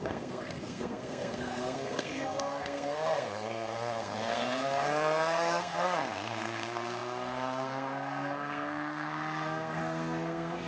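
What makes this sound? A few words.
race car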